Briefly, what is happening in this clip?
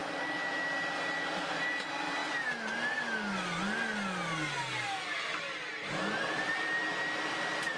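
Goblin Laser 2500 Plus upright vacuum cleaner's motor running with a steady high whine.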